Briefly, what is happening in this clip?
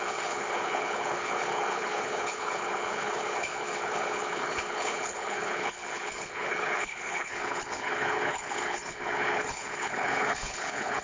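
Band saw blade sharpening machine running: the motor and abrasive grinding wheel make a steady whirring hum.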